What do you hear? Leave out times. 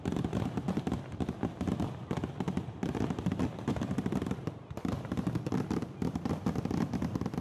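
Kerala temple-festival fireworks (vedikettu) going off in a dense, unbroken barrage of rapid bangs and crackles.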